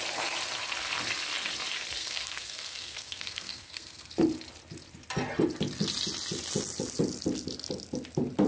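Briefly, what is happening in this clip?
Hot oil sizzling as a thin sheet of dough fries in a wide iron pan, with bursts of quick, regular spoon strokes basting and scraping oil over the puffing bread.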